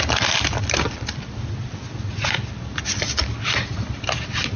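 Foil booster-pack wrapper crinkling for about the first second, then a few soft clicks and slides of trading cards being flipped through by hand.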